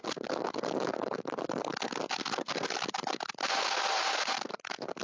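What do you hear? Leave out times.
EF-3 tornado winds rushing over a security camera's microphone: a continuous rushing noise that comes through choppy and crackling, broken by many brief dropouts.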